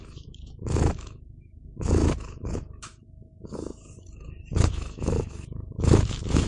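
Grey domestic cat purring close to the microphone, the purr coming in short pulses about once a second as it breathes in and out.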